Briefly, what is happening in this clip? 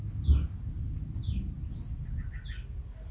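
A songbird chirping in the background.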